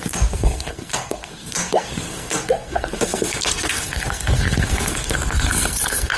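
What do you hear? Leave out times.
Close-up wet mouth sounds from sucking and licking a hard candy cane: a dense, irregular run of clicks and smacks.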